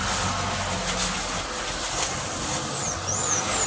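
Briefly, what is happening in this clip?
Plastic carrier bag rustling and crinkling as heads of lettuce and chicory are pushed into it.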